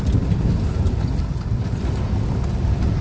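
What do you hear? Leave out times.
Inside a 1997 Honda CR-V driving over a dirt road: a steady low rumble of tyres and suspension on the rough surface, with frequent small knocks and rattles.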